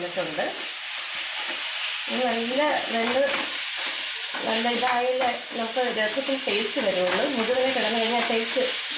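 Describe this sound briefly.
A spatula stirring and scraping chopped tomato and onion around a frying pan in repeated strokes over hot, sizzling oil. Some strokes carry a wavering, squeaky pitch.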